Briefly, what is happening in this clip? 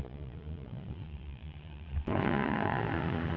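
Road traffic with a heavy truck's diesel engine running at a low, steady hum as it passes among motorbikes.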